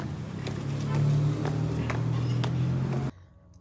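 A vehicle's engine running steadily, with a string of regular sharp clicks about two a second; both stop abruptly a little after three seconds in.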